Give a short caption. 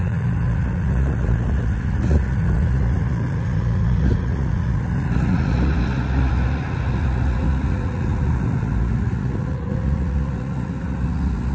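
Crawler excavator's diesel engine running steadily under hydraulic load as it digs and loads soil, its note shifting in pitch now and then. Scattered knocks of soil and the bucket dropping into a steel dump-truck bed.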